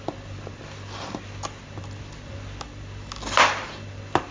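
Chef's knife slicing through raw peeled potatoes and knocking on a cutting board: a few light taps, then one loud chop about three and a half seconds in and a smaller one shortly after.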